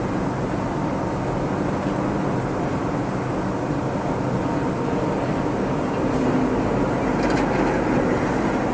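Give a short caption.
Cabin sound of a 2019 Suzuki Dzire AGS under way at expressway speed: steady engine and tyre noise, with the engine note rising as the car picks up speed a couple of times.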